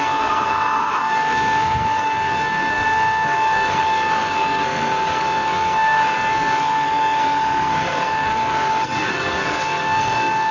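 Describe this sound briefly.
Machinery running steadily.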